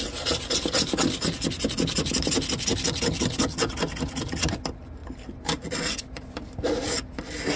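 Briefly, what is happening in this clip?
Leftover paint being scraped off the surface of a laser-engraved white ceramic tile.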